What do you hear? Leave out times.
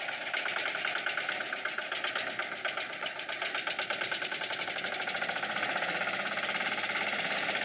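Small engine of a homemade mini off-road car running hard, with a fast, even popping beat.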